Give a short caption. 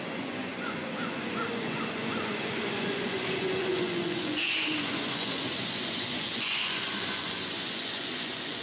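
Nishitetsu 5000 series electric train pulling into the platform and slowing, its running noise carrying a tone that falls in pitch as it decelerates. There are short, sharp hisses of air from the brakes.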